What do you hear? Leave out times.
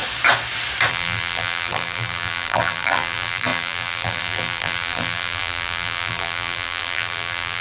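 A metal spoon stirring a thick tomato-and-onion masala frying in an aluminium wok.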